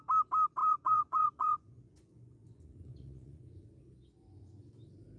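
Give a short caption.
Zebra dove singing.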